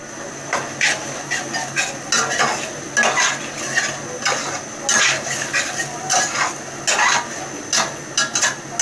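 A metal utensil stirring a curry gravy of onion and garlic in a steel pot, scraping and clinking against the pot roughly once or twice a second, with a low sizzle under it.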